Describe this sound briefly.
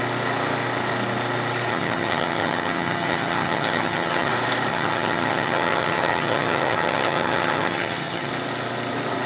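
Singer 128K vibrating-shuttle sewing machine running steadily.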